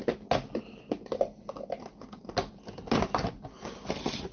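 Irregular light clicks and knocks of hands handling an opened Kinder Surprise Maxi egg: chocolate shell pieces and its yellow plastic toy capsule. The loudest knock comes about two and a half seconds in.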